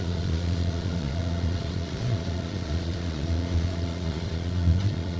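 Steady low rumble of the An-124 Ruslan's four D-18T turbofans and the airflow, heard inside the flight deck as the aircraft climbs away at takeoff power, with a few steady engine tones running through it.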